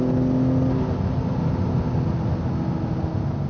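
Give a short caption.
2021 Acura TLX A-Spec's 2.0-litre turbocharged four-cylinder pulling under acceleration, its note climbing slowly.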